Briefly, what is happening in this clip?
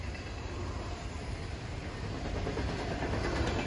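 Diesel freight locomotive's multi-note air horn sounding the grade-crossing signal, long, long, short, long, each blast louder as the train approaches. After the horn, the train's steady rolling rumble grows as it comes past.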